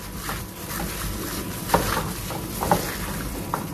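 Gloved hand squeezing and mixing sliced raw pork in a wet egg and oyster-sauce marinade in a ceramic bowl: irregular wet squelches and squishes.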